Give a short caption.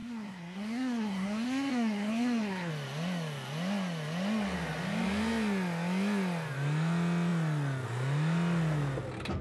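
Car engine revved hard up and down over and over.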